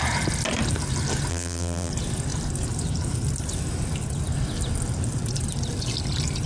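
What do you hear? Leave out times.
Water pouring and splashing onto pavement from the open drain port of an old gas water heater tank as its remaining water is drained out.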